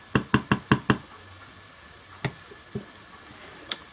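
Clear acrylic stamp block tapped against a Stampin' Up ink pad to ink a rubber stamp: a run of five quick taps about a second in. A few single knocks follow later, as the stamp is pressed onto cardstock.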